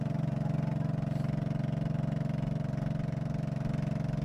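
A small motorboat's engine running steadily and evenly while the boat is under way.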